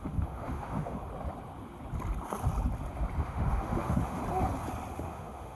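Wind buffeting the microphone in uneven gusts, over sea water washing against the side of a small fishing boat.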